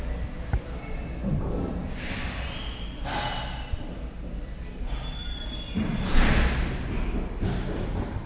Bolton Hill, Baltimore, MD, USA - Stairway to Narnia
A well known stairwell in Fox Building.
25 September 2016